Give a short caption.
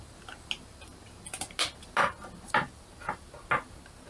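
Plastic pop-it jigsaw pieces clicking and tapping as they are handled, fitted together and set down on a table.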